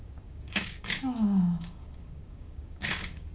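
Light clicks of small plastic craft pieces and pliers being handled on a table, with a short murmured 'hm' falling in pitch about a second in and a brief rustle near the end.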